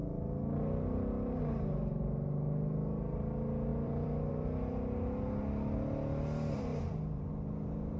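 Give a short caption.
Ford Mustang GT's 5.0-litre V8 heard from inside the cabin, revving up and falling back and cruising steadily, with sharp exhaust pops and crackles on let-off and downshifts from its burble tune.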